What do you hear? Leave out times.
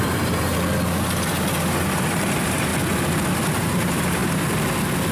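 Kubota DC-93 combine harvester harvesting rice: its diesel engine and threshing machinery run under load with a steady, even drone.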